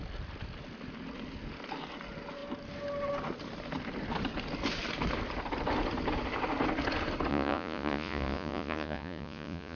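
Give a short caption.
Mountain bike rolling fast down a dirt forest trail: tyres crunching over dirt and rocks, the bike rattling and knocking over bumps, and wind rushing across the microphone.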